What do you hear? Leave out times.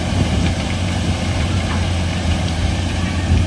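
Case IH 385 articulated four-wheel-drive tractor's diesel engine running steadily under load as it drives past pulling a manure drag-line toolbar, a deep steady drone that thins a little as it moves away.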